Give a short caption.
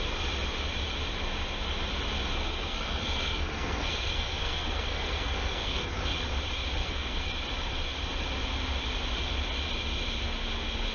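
Sport motorcycle ridden at highway speed, with heavy wind rush over the microphone and the engine note faint beneath it. The engine note sags slowly in pitch as the bike slows.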